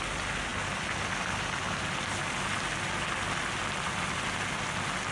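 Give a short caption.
Pork and vegetables sizzling and simmering in a wok, a steady crackling hiss.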